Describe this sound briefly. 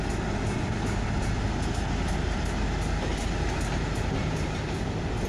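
Passenger train hauled by an HGMU-30R diesel-electric locomotive moving off, heard as a steady low running noise while the coaches roll past.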